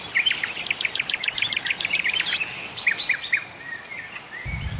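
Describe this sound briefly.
Birds chirping.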